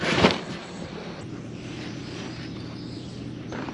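A brief rustle of a rolled shade fabric and its cardboard box being handled, then faint steady outdoor background noise.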